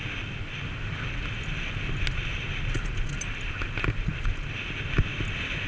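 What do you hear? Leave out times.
Downhill mountain bike running down a rough dirt and gravel trail: tyres rolling over stones and the bike rattling with frequent knocks, and wind on the camera microphone.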